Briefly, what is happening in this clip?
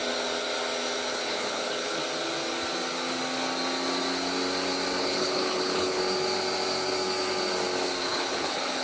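Electric pressure washer motor running steadily as the panel of a window-type air conditioner is sprayed.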